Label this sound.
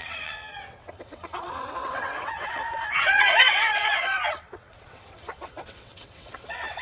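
rooster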